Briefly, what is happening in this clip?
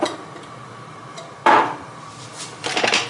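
A few knocks and clinks of kitchen things being handled while sweetening a mug of coffee: a faint click.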